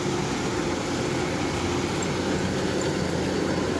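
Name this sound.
combine harvester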